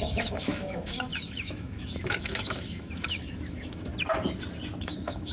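Chickens clucking: short, scattered calls, with one sharp, louder sound about four seconds in.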